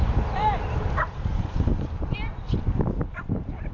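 Corgi barking several times in short, high barks while running, over a low, uneven rumble.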